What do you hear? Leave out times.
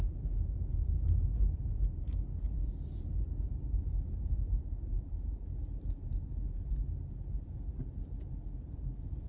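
Car driving along a road, heard from inside the cabin: a steady low rumble of engine and tyre noise that swells and eases a little.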